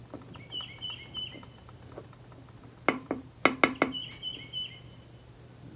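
A songbird singing two short runs of quick, repeated chirps, with a cluster of about five sharp clicks in the middle, the loudest sounds, from needle-nose pliers and a wooden match being handled on a table.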